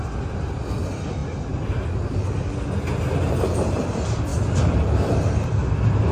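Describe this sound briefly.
Double-stack intermodal freight train rolling past, a steady loud rumble of steel wheels on rail.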